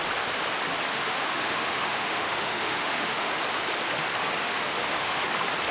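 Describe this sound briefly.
Shallow mountain stream cascading over rocks and stones.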